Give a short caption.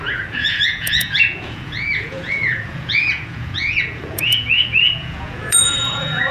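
Cockatiels chirping: a few short sharp chirps.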